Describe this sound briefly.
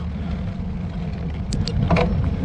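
Steady low rumble of wind on the microphone and road-bike tyres rolling on asphalt during a climb.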